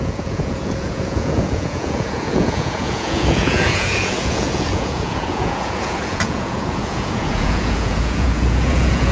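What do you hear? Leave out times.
City street traffic.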